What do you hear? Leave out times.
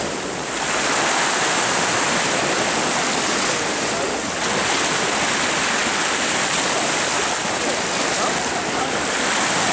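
Sea surf washing in below the rocks.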